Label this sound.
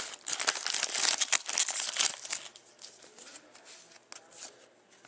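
card pack wrapper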